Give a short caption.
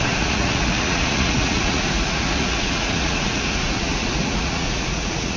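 Floodwater gushing out through the open spillway gates of the Kadem dam.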